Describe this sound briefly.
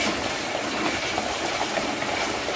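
Hot oil sizzling as a rolled luchi (flour bread) is deep-fried.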